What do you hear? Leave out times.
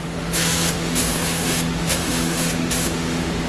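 Aerosol can of brake cleaner sprayed in about five short hissing bursts onto a welded steel frame body mount, cleaning it before coating. A steady low hum runs underneath.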